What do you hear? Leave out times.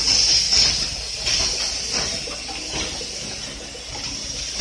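Child-resistant cap assembly machine running.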